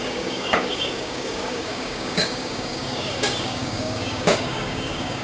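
Five sharp knocks, about a second apart, over a steady background noise.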